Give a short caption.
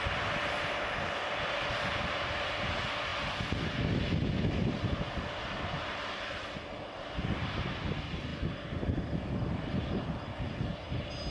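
Claas Lexion 580R combine harvester running at work: a loud, steady drone of engine and machinery with a held hum.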